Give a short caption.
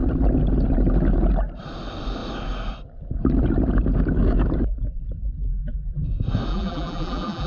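Scuba diver breathing through a demand regulator underwater: each inhale is a short hiss through the regulator, each exhale a longer burble of bubbles, in about five slow, regular breaths.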